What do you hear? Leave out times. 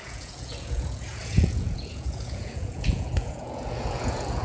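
Bicycle riding over concrete paths, with wind rumbling on the phone microphone and a few low thumps as it rolls along.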